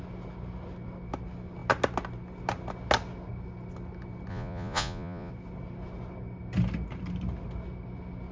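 A laptop being handled on a bench: a run of sharp plastic clicks and taps, then a softer knock and rustle about six and a half seconds in as it is lifted, over a steady low electrical hum.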